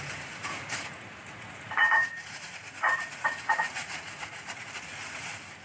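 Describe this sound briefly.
Hands gloved in plastic bags dipping and turning a salted fish in a plate of vegetable oil: plastic crinkling, small wet oily dabs and light taps on the ceramic plate. A few short high chirps.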